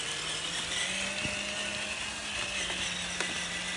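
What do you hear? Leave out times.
Electric motor and gear whine of an RC scale crawler driving through shallow muddy water, the pitch wavering as the throttle changes.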